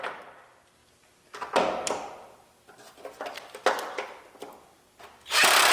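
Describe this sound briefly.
A cordless power tool runs in the bolts that hold relays to a car's inner fender apron, in two short spells.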